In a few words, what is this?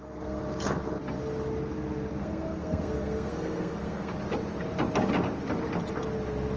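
excavator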